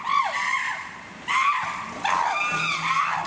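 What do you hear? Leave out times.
A group of chimpanzees screaming and calling over one another in an excited commotion, a continuous run of loud, high cries that rise and fall in pitch.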